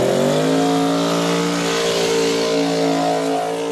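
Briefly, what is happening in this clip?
Loud drag-race car engine running hard at the strip, revs rising and falling.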